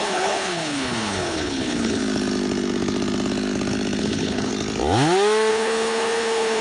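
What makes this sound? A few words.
chainsaw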